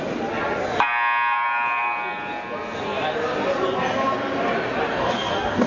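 Gym scoreboard horn sounding once, a buzzing tone that starts sharply about half a second in, holds for about a second and a half, and dies away in the hall over crowd chatter.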